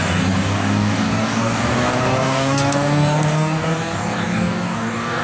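Several race cars' engines running together as the cars pass and accelerate through a chicane, their overlapping engine notes slowly rising in pitch.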